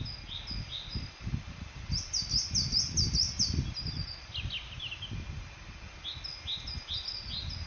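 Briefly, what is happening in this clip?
Songbirds singing several short phrases of quick, repeated high chirping notes, one phrase ending in a falling trill. Under them is a fluctuating low rumble of wind on the microphone.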